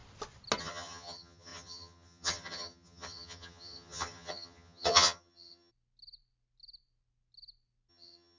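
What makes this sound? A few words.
cricket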